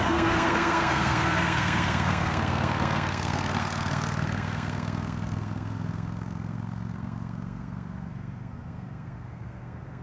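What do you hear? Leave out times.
Jet engines of a Boeing 737-900ER airliner coming in to land.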